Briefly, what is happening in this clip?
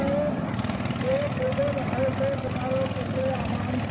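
Power tiller's single-cylinder diesel engine running hard under load as it ploughs through deep mud, steady and loud. Voices shout over it.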